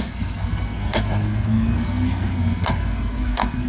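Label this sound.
slime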